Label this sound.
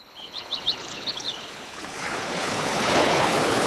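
ocean waves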